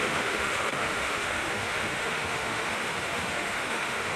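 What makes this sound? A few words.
rain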